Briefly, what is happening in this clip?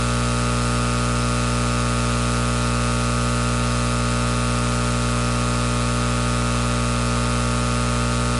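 Steady electrical mains hum and buzz with a stack of fixed overtones over an even hiss, unchanging throughout, with no voices coming through. This is the sign of the audio feed's signal having dropped out, leaving only the sound system's hum.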